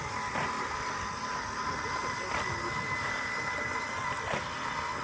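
Robotic solar panel cleaner running with a steady whine. A short click comes about every two seconds.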